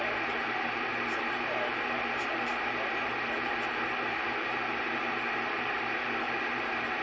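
CB radio receiving on the 27 MHz band with the squelch open: a steady hiss of static with a hum running through it.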